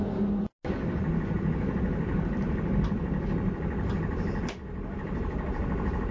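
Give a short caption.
Blackpool Railcoach tram running, heard from inside the saloon: a steady rumble of wheels on rail and motor hum, with a few sharp knocks.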